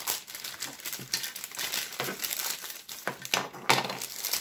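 Thin clear plastic parts bag crinkling irregularly as hands open it and handle it, with a sharper rustle a little before four seconds in.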